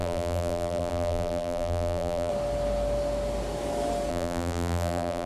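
Steady mechanical droning hum, two even tones over a low rumble, with no break.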